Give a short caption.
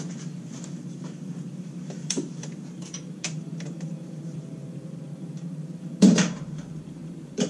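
Scattered clinks and knocks of hand tools and hardware as nuts are fastened to mount a master cylinder on a brake booster.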